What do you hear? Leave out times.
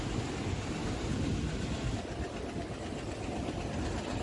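Passenger train running along the line, heard from on board: a steady rumble with wheels clattering over the track.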